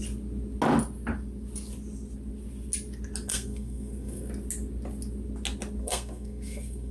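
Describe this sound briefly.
Hand tools and small metal engine parts clinking and knocking on a workbench over a steady low hum.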